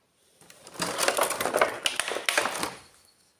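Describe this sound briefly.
Small plastic toy figures and a clear plastic blister tray being handled: scattered small clicks and taps.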